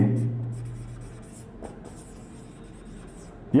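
Someone writing by hand in a few short, intermittent strokes.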